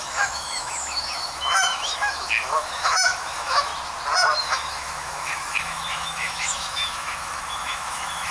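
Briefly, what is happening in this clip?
Canada geese honking from a flock.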